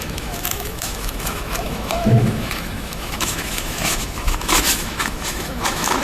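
Taped cardboard packaging being torn and cut open by hand, faint scattered rips and crackles that get busier near the end.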